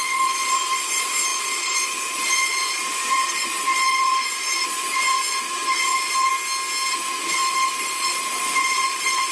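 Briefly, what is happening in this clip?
CNC router spindle cutting wood: a steady high whine with a constant hiss of the bit chipping through the board.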